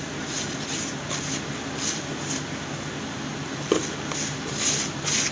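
A hand mixing and rubbing crumbly gram flour and rice flour in a bowl, making soft swishing strokes about twice a second as water is worked in toward a stiff dough, over a steady low hum.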